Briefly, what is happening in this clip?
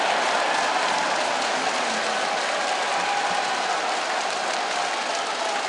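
Ice hockey arena crowd.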